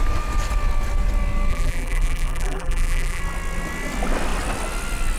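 Electric deep-drop fishing reel whining steadily as its motor winds line up from deep water against heavy lead, over a loud low rumble.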